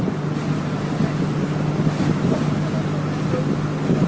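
Pump boat (motorized outrigger bangka) engine running steadily at cruising speed, a constant low hum, mixed with rushing wind and water noise.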